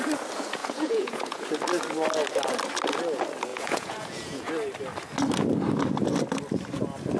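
Indistinct voices of several people talking in the background, with a few sharp clicks and knocks about two to three seconds in.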